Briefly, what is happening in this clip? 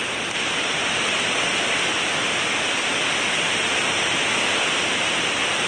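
Mountain river rushing and splashing over boulders in white-water cascades, a loud steady roar that shifts in tone a few times.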